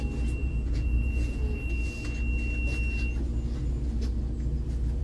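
MAZ-216 bus cabin: steady low engine rumble, with a thin high steady tone that cuts off about two-thirds of the way in.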